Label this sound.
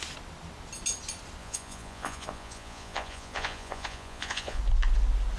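chopsticks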